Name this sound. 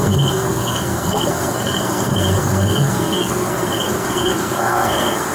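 insect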